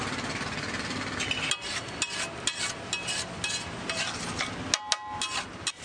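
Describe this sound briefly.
A spatula scraping and knocking on a large flat metal tawa as pav bhaji is stirred and spread, with many short clacks throughout, over a steady hum of street traffic.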